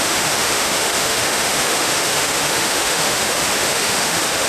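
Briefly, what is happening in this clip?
Small waterfalls cascading over mossy ledges into a stream: a steady rush of falling water.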